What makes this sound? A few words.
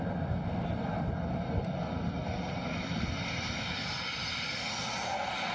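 jet engine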